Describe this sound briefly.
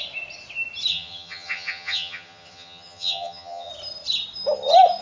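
Birdsong.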